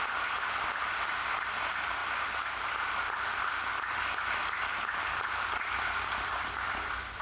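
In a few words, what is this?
applause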